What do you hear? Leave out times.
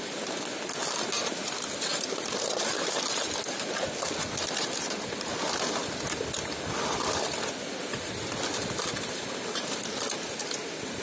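Aluminium foil crinkling and crackling as a foil-wrapped roasted leg of lamb is lifted and unwrapped, in many short sharp crackles.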